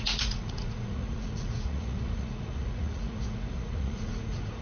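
Steady low room hum with a faint steady tone, broken by a short rustle just after the start and a few faint ticks later on.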